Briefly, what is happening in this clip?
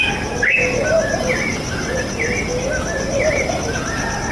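Several birds chirping and singing together: a dense mix of short, high chirps and whistled calls.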